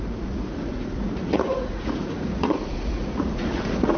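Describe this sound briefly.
Tennis ball struck back and forth by rackets in a clay-court rally.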